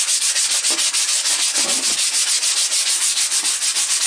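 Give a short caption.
Sandpaper rubbing down a hickory axe handle by hand.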